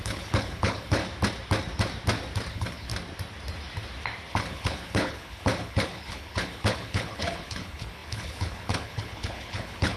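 Granite mortar and pestle pounding garlic, coriander root and pepper into a paste: steady, rhythmic knocks of the stone pestle, about three a second.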